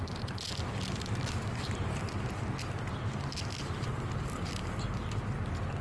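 Mother cat licking a newborn kitten: faint, irregular small wet clicks of her tongue on its fur.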